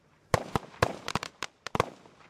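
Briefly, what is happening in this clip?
A Joker Fireworks JF C15-36/01 "Villibon" firework cake (36 shots of 0.6-inch calibre) firing: a long string of sharp pops from shots launching and bursting, coming in clusters with short pauses between them and a hiss between some of the pops.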